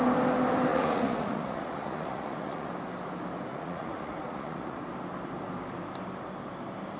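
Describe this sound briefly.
Road traffic rumble around the microphone. A louder vehicle early on has an engine note that rises as it accelerates.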